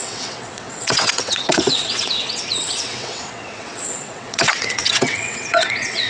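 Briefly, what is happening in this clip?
Hand-forged hunting hatchet splitting short lengths of wood on a chopping stump.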